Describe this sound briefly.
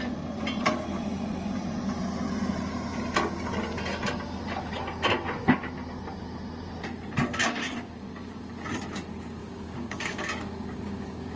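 Tata Hitachi hydraulic excavator's diesel engine running steadily under load while it scoops sand and swings its bucket over a tipper truck. Irregular sharp knocks and clanks from the bucket and the truck's steel body ring out over the engine throughout.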